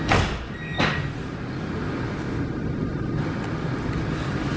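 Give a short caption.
Vienna U-Bahn U1 train heard from inside the car.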